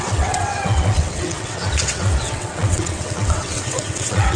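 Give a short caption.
Roosters crowing.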